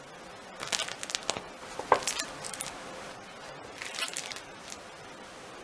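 Crisp crust of a home-baked yeast loaf crackling as fingers press on it, in a few short crunchy spells, the loudest about one and a half seconds in.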